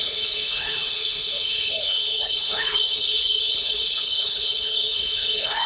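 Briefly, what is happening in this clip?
A convoy of motorbikes hooting their horns together in one steady buzzing drone.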